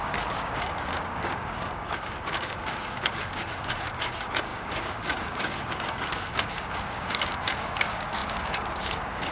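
Boston Dynamics Spot robot dog walking over dry grass: a run of irregular mechanical clicks and ticks from its legs and feet stepping, over a steady background hum of traffic.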